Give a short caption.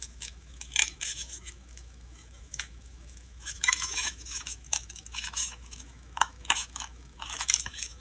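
Wax-paper pack wrapper and old cardboard baseball cards, with a slab of 50-year-old bubble gum stuck on, being handled and peeled apart: irregular crackling and tearing in short bursts.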